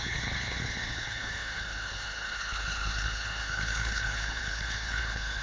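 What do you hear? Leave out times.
Lama V4 coaxial RC helicopter's electric motors and gear drive whining steadily in flight, heard from a camera mounted on the helicopter, over a heavy low rumble.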